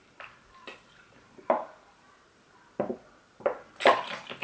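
A person drinking water from a plastic bottle: about five short swallowing gulps spaced irregularly over a few seconds, then a louder sound near the end.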